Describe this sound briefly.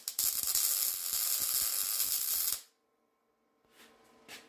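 MIG welder tack-welding steel brackets.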